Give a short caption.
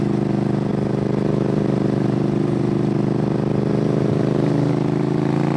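Yamaha MT-07's parallel-twin engine running through an IXIL aftermarket exhaust. It holds a steady note.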